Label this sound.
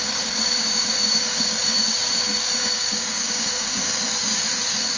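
fog generator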